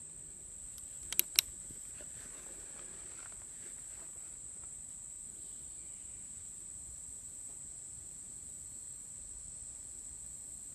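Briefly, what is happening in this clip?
A steady high drone of insects in summer woods.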